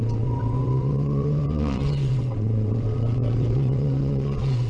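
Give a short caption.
Boosted rally car engine heard from inside the cabin, running hard at fairly steady revs, its note rising and falling a few times with throttle lifts and gear changes. The car is being driven with some restraint after the engine warning light came on.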